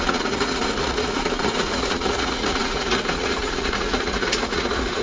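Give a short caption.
Stainless steel kettle on a wood stove coming to the boil: a steady rumble of heating water.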